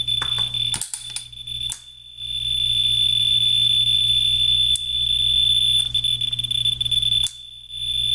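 Ludlum Model 12 survey meter's audio speaker giving a steady high-pitched buzz as the 44-2 scintillation probe counts radiation at a high rate. The buzz drops out briefly about two seconds in and again near the end.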